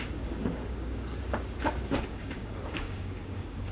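About seven light, irregular knocks and clicks as the wooden-framed IKEA Ektorp sofa is handled and tipped up onto its side.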